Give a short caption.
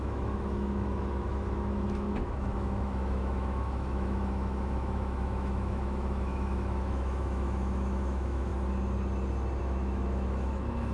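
Excavator's diesel engine running steadily under load, heard from inside the cab as the hydraulics work the bucket digging a trench, with a deep hum and an engine note that swells and eases with the digging.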